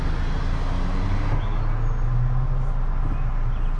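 Car idling at a standstill with the sunroof open: a steady low engine hum with outside traffic noise coming in through the roof. A faint motor whine stops about one and a half seconds in, as the power sunroof finishes opening.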